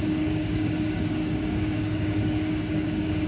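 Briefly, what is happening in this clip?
Steady mechanical hum of room ventilation, with one constant low tone.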